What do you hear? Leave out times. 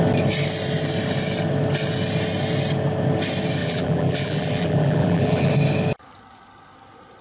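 Paint being sprayed onto a small model part in repeated short bursts of hiss, over a steady hum.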